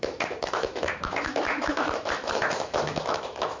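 A small group of children and an adult clapping by hand, a short round of applause that thins out near the end.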